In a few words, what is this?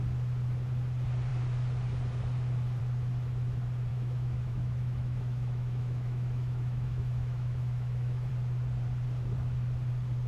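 boat motor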